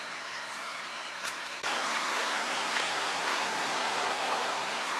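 Steady wash of water noise, stepping up louder about one and a half seconds in.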